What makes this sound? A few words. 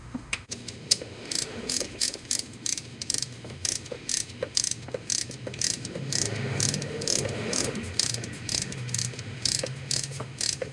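ratchet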